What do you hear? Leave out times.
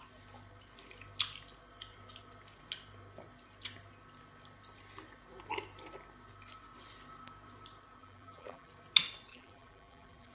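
Mouth sounds of a person eating semo fufu with spinach soup by hand.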